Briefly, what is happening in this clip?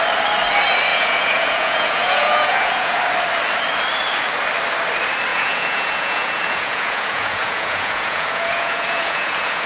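A large concert audience applauding steadily, with cheering voices rising over the clapping.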